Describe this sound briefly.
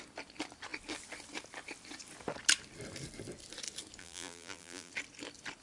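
Close-miked eating of Chapagetti black-bean instant noodles.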